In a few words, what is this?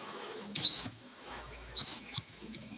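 bird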